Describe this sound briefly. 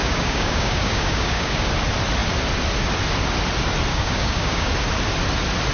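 Steady rain, a dense even hiss with no separate drops or thunder standing out.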